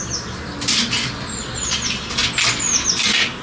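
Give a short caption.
Common blackbird pecking at mealworms and seed in a glass jar, its beak striking the glass in irregular sharp taps. Between them, short runs of two to four high, falling chirps from a small bird.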